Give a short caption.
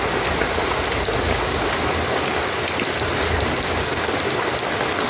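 Steady rain falling, an even hiss with many small drop clicks scattered through it.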